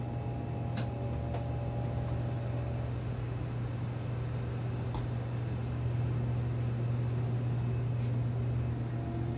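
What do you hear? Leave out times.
Steady low hum of a running motor or fan.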